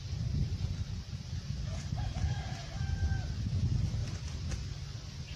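A rooster crows once, about one and a half seconds in, a single call lasting just over a second, over a steady low rumble. A brief high bird chirp comes near the end.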